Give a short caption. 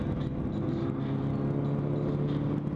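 Sport bike engine running at a steady cruise, heard from the rider's own bike, with wind noise on the microphone.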